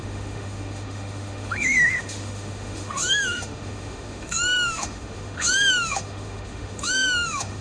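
A kitten meowing in high, thin calls, about six times starting about one and a half seconds in; most calls rise and then fall in pitch.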